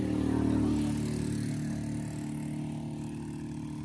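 Small engine running steadily, swelling louder about a second in and then easing back.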